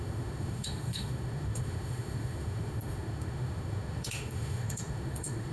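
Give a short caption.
Gas burner running with a faint steady rumble under an enamel mug of liquid that is heating, with scattered sharp ticks and clinks from the mug.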